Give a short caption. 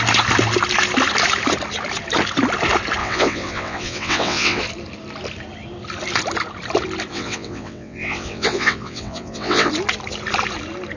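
Hands groping through shallow muddy water.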